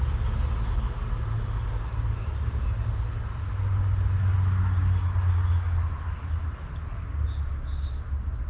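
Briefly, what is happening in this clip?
Outdoor ambience.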